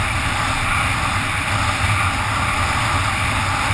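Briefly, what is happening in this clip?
Wind rushing and buffeting over a helmet-mounted action camera's microphone as a bicycle descends a mountain road at speed.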